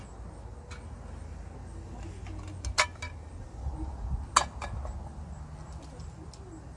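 A utensil scraping and clinking against an opened metal tuna can, with two sharp clinks about a second and a half apart near the middle and lighter ticks around them, over a steady low rumble.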